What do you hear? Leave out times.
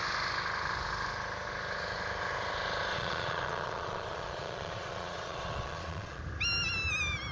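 Steady outdoor background noise.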